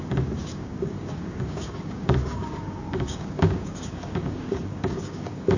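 Marker pen writing on a whiteboard: a series of short scratchy strokes and taps of the tip against the board, several separate sharp ones spaced a second or two apart.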